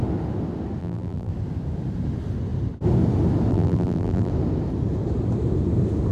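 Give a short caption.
Steady rushing of ocean surf mixed with wind buffeting the microphone.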